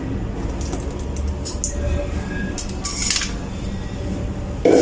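Soft handling clicks, then about five seconds in a single sharp knock of kitchenware set down on a hard surface.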